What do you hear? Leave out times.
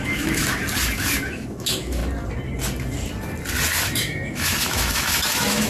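A plastic drink bottle crackling and clicking in the hands as its screw cap is twisted off.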